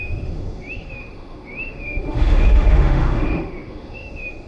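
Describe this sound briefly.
A bird's short rising chirp, repeated again and again over a steady rushing noise.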